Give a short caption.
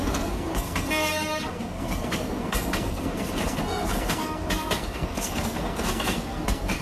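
Philippine National Railways diesel locomotive passing close, sounding its chime horn several times.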